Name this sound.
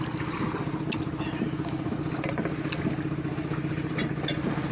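engine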